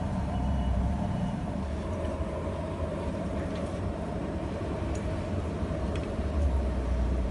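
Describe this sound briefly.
A steady low drone runs throughout.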